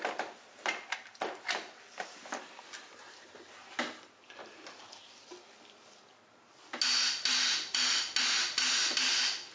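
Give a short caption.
Hammer blows on a wrench fitted to the harmonic balancer bolt, striking to shock the stuck bolt loose.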